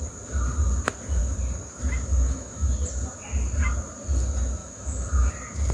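Insects keep up a steady high-pitched drone, with a few faint short chirps from birds. Under it a deep rumble pulses evenly, about three times every two seconds, and there is a single sharp click about half a second in.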